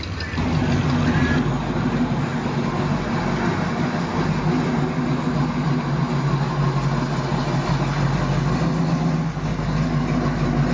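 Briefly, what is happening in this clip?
Engines of vintage and custom pickup trucks running as they drive slowly past, the sound changing at a few cuts.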